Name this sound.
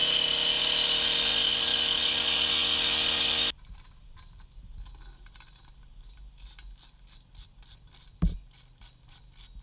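impact driver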